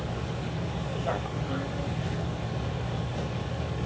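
Steady low background hum.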